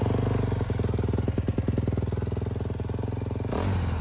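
2023 Honda CRF250R's single-cylinder four-stroke engine idling just after a cold start, warming up with a fast, even pulse. Its note changes slightly near the end.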